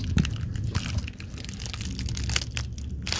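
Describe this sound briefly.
Thin clear protective plastic film being peeled off a guitar's pickguard and pickup covers, crinkling and crackling in a steady stream of small irregular snaps.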